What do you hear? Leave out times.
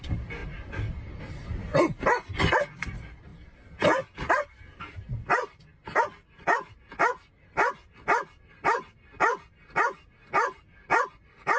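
Police K-9 dog barking inside a patrol car: a few barks.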